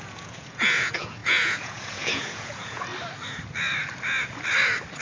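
Crows cawing: a series of short, harsh caws, two about half a second in and a quick run of four near the end.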